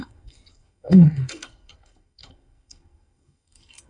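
Mouth sounds of a person eating pani puri and chatpate: a short hum of the voice about a second in, among a few faint clicks of chewing.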